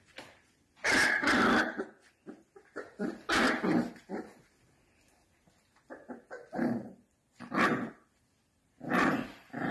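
Alapaha Blue Blood Bulldog puppies growling and barking in short, loud bursts as they play-fight.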